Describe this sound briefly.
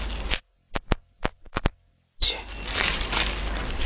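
Kitchen scissors snipping and cracking through the hard shell of a cooked brown crab in sharp clicks.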